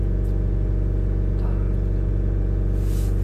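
Chevrolet Cruze 1.7 four-cylinder diesel engine held steady at about 3,000 rpm, heard from inside the cabin. It is burning off the cleaning chemical after a chemical DPF clean, with the exhaust back-pressure now back in the normal range.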